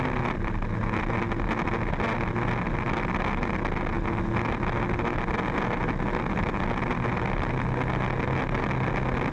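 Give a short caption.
Racing powerboat's engine running at steady high speed, with water rushing and churning in the wake.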